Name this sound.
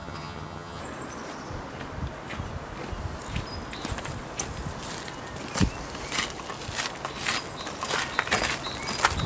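footsteps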